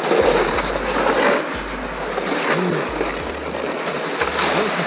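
Plastic sled dragged over the packed, crusted snow of a road, a steady rough scraping.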